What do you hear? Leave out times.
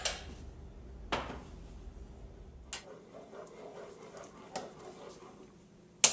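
A metal saucepan and kitchen utensils clanking and clinking as the pot is handled on the stove and stirred with a spoon: a string of separate sharp knocks.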